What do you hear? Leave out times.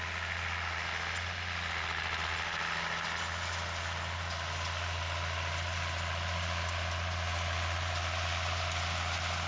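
Tractor engine running steadily as it pulls a twin-rotor grass rake across a cut silage field.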